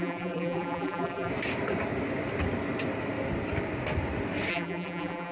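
A steady fan hum from a preheating electric wall oven, with several sharp clicks and knocks as the oven door is pulled open, the loudest about three and a half seconds in, and a short rustle just after.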